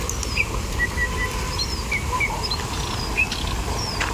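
Small birds chirping in short, scattered calls, some as quick falling notes, over a steady low outdoor rumble, with a sharp click about four seconds in.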